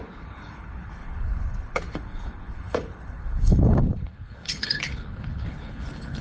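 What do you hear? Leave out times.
Scattered clicks, clinks and knocks of a plastic spill-free coolant funnel and its yellow adapter being handled and fitted onto a car's radiator filler neck.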